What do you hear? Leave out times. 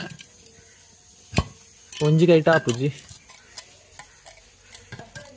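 A curved machete blade scraping and clicking against the rim of a square water-tank cover as it is pried up.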